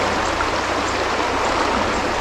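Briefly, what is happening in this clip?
Trout stream water flowing, a steady rushing that does not change.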